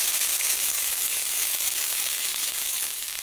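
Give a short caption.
Food frying on a hot pan.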